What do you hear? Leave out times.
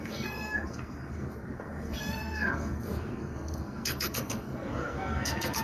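Young kitten mewing over and over.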